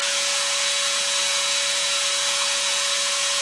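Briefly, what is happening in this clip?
Homemade bucket shop vacuum running steadily: an airy rushing hiss with a steady whine, sucking up sawdust through its hose and nozzle.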